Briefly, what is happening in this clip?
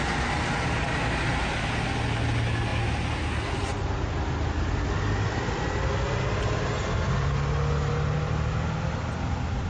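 Pierce fire engine's diesel engine running steadily at the roadside.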